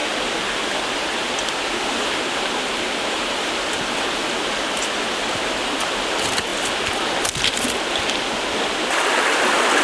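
Shallow rocky stream rushing steadily over stones. A few sharp clicks come about two-thirds through, and the rush grows a little louder near the end.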